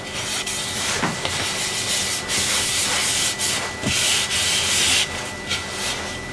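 Oil finish being rubbed by hand onto a turned cherry bowl, the applicator scrubbing against the wood in irregular strokes, strongest in the middle and quieter near the end.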